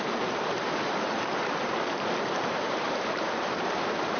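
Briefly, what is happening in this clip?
A stream running steadily, an even rushing of water.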